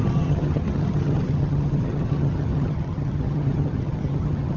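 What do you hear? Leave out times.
Wind buffeting the camera microphone of a scooter rider travelling at about 40 mph: a loud, steady low rumble.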